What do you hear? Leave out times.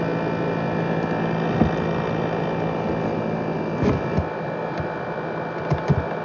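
ASUS X543UA laptop's cooling fan running loud and steady, a jet-engine-like rush with several steady whining tones in it. Scattered light clicks and taps sound over it, some in quick runs.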